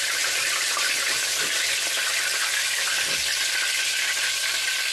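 Breaded steak fingers deep-frying in about an inch of hot oil in a cast-iron skillet: steady sizzling.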